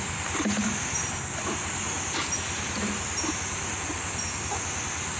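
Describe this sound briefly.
Steady high-pitched drone of forest insects, with scattered faint clicks and a few short low sounds.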